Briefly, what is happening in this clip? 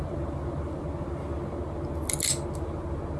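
Claw clippers snipping a cat's claws.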